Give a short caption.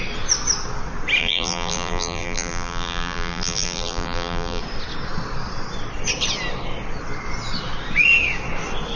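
Songbirds chirping and singing: many short whistled calls and quick up-and-down notes.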